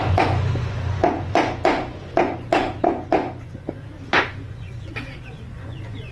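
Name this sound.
hammer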